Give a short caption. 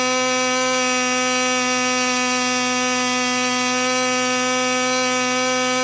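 O.S. Engines 15LA two-stroke glow engine running at high rpm on an 8x4 propeller: a steady, high-pitched buzz. Its pitch shifts slightly as the needle valve is turned to set the mixture.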